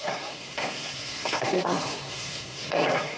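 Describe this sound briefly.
Steel ladle scraping and clinking against a kadai as chopped onion and green chilli are stirred in hot oil, over a light sizzle.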